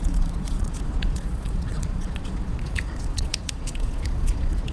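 A small dog gnawing a chew-bone held in its paws: irregular small clicks and crunches of teeth working on the chew, several a second with no steady rhythm.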